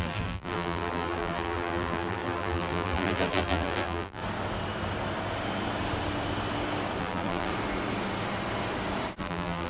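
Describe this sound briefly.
Diesel engine of a Cat tracked excavator running steadily under load as its demolition grapple works through building rubble, with rattling crashes of debris now and then. The sound breaks off abruptly for a moment several times.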